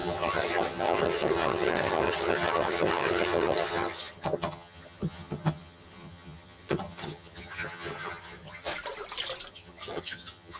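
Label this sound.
liquid manure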